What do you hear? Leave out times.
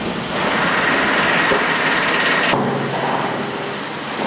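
Steady mechanical noise of engines running, with a hiss over it.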